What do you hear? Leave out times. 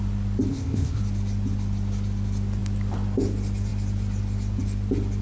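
Marker pen writing on a whiteboard: faint, irregular short strokes and taps of the tip, over a steady low hum.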